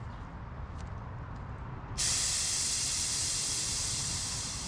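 Air hissing out of a small brass valve fitting, starting abruptly about two seconds in and easing off slightly toward the end.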